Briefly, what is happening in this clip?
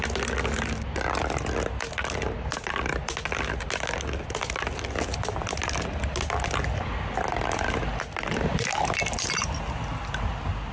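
Brittle objects being crushed: dense runs of sharp cracks and crunches.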